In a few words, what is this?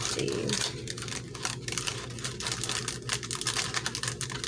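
cellophane bag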